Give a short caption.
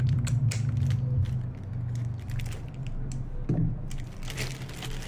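Hands handling small white plastic parts, a power adapter and a clip-on mounting plate, making a series of light plastic clicks and taps.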